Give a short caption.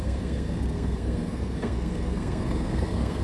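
Class 37 diesel-electric locomotive's English Electric V12 engine working hard under power, with a deep steady rumble.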